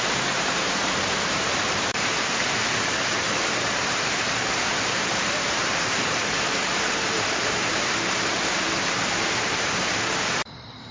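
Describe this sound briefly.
Water falling over the ledge of a fountain into its pool: a loud, steady rush.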